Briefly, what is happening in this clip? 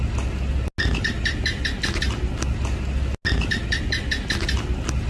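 House gecko (Hemidactylus) calling.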